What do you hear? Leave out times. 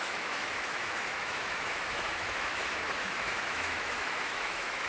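A concert audience applauding steadily.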